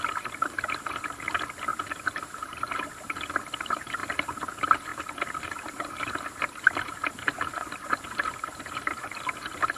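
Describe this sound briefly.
Lake water lapping and splashing against the hull of a small paddle boat, in many small irregular splashes.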